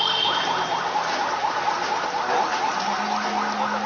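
Busy street traffic noise, with a brief high-pitched tone at the start and a steady low hum coming in about three seconds in.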